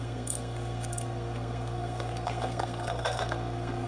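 Small clicks and clinks as small objects are handled in a porcelain teacup on its saucer. There are a few faint ticks in the first second and a cluster of sharper clicks in the second half, over a steady low hum.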